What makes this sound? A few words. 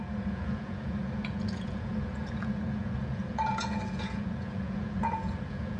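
spoon and glass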